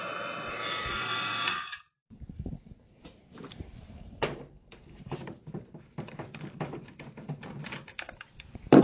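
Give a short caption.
CPS 4 CFM vacuum pump running steadily on a mini-split line set pulled down to about 140 microns.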